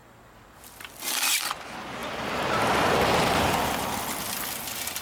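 A short crunching cut of a hand-lever herb cutter's blade about a second in, then a car passing along the street, swelling and fading away.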